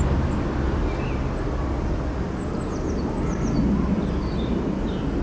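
Small birds chirping in short, high, quickly falling notes, in clusters about midway and again near the end, over a steady low background rumble.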